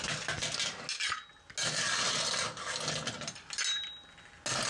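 Ice cubes clattering into a glass as it is filled, in bursts with a quiet stretch after the middle and a fresh burst near the end.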